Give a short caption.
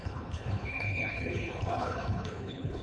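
Indoor volleyball play: the ball being struck and hitting the hardwood court in repeated sharp smacks, mixed with players' shouts and calls, all echoing in a large hall.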